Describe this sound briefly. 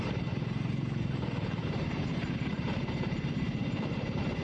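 Diesel-electric locomotive engine running steadily, with a dense low throb.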